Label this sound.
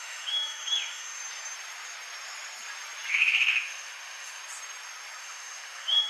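starling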